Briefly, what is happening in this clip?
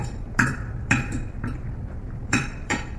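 Knife and fork clinking and scraping against plates as food is cut and picked up.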